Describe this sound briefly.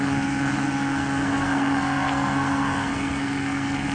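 Small bait-bucket aerator pump humming steadily and bubbling the water.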